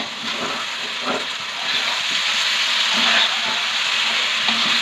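Sweet potato cubes sizzling in a wok as a spatula stirs them. There are a few clicks of the spatula against the wok in the first second or so, and the sizzle grows louder about two seconds in.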